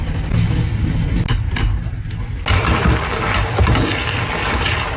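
Spaghetti being stirred and tossed through a creamy sauce in a nonstick pan, with a soft wet sizzle and a few light clicks of the utensil against the pan.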